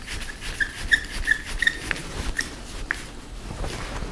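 A long screwdriver turning a small steel screw in the T-slot of a surface grinder's table: a run of short, high squeaks about three a second for the first two seconds, then a few separate clicks.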